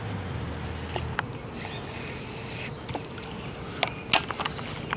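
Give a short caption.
Fishing rod and reel being handled and cast: scattered light clicks and rustles over faint outdoor ambience.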